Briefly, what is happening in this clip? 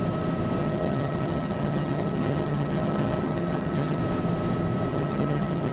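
Bell 206 JetRanger helicopter in flight, heard from inside the cabin: a constant dense drone with several steady whining tones above it.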